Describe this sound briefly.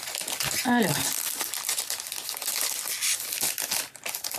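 Clear plastic packaging crinkling in irregular bursts as it is handled.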